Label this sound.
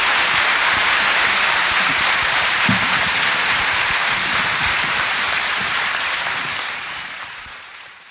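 rain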